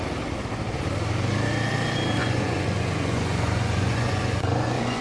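Honda CBR250RR's parallel-twin engine running steadily as the bike moves between cars in slow traffic, with the noise of surrounding vehicles.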